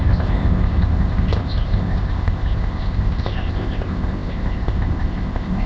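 Steady low hum of an engine idling, with short bird chirps now and then.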